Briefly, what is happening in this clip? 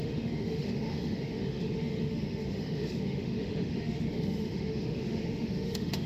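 Airliner cabin noise heard from a window seat: a steady, even roar of the jet engines and airflow with a low hum running through it, while the plane is on the runway.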